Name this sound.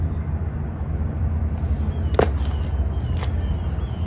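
ambience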